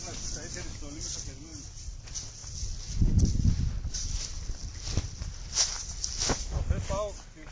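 Footsteps crunching irregularly over a beach of sand, dry seaweed and shell grit, with wind rumbling on the microphone and a few faint voices.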